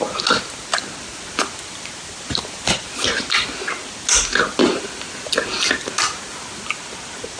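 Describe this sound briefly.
Scattered soft clicks and taps.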